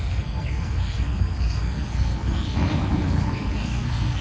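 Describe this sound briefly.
Outdoor ambience: short, faint bird chirps now and then over a steady low rumble and a constant high-pitched whine.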